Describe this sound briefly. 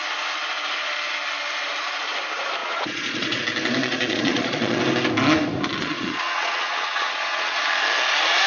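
Two drag-racing cars, a rotary-engined Toyota Starlet and a piston-engined rival, revving hard at the starting line with the pitch rising and falling.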